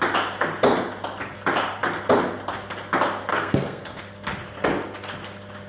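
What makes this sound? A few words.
strikes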